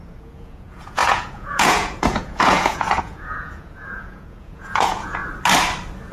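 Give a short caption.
Hard plastic audio cassette cases being handled and set down one after another.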